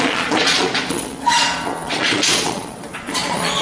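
Contemporary chamber ensemble of clarinet, cello, harp and percussion playing noisy scrapes and breathy swells, with a few brief held tones. A low steady tone comes in near the end.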